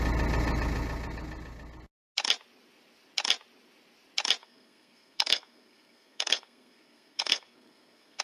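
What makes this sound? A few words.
camera shutter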